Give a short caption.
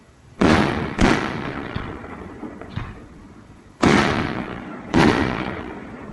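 Fireworks display.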